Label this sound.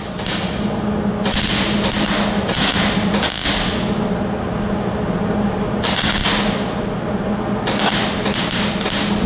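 MIG welder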